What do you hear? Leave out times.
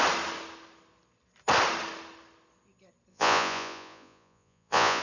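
Gunshots at an indoor shooting range.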